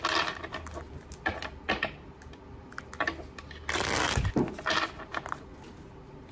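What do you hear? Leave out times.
A deck of tarot cards being shuffled by hand, overhand: scattered short snaps and taps of cards.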